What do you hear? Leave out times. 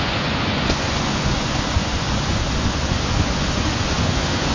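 Heavy storm surf churning in a rocky cove and breaking against the rocks: a continuous dense rush of water that swells a little now and then.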